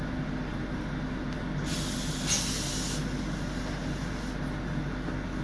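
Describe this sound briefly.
Roslagsbanan ABB UBp electric train running steadily along the line: an even rumble with a steady low hum.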